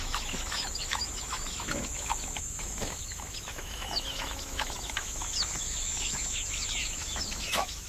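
Warthogs grazing, with soft grunts and snuffles, amid bush ambience: many short bird chirps over a steady high-pitched drone.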